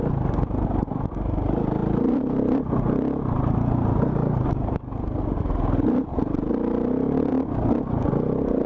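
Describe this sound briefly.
KTM enduro motorcycle engine revving up and down with the throttle as the bike is ridden over rough dirt trail, with the bike clattering and rattling over the bumps.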